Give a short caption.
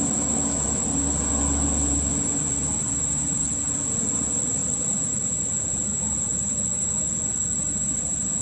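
Steady high-pitched insect drone.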